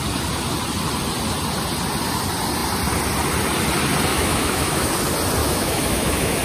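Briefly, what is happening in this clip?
Water rushing steadily down a shallow cascade of small falls over rock ledges.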